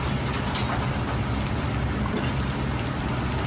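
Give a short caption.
Chicken breast pieces frying in a wok of hot oil: a steady sizzle and bubbling over the low rush of the gas wok burner.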